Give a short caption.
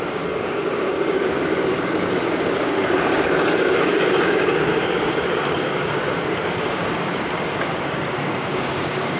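Gauge 1 model train rolling past on its track.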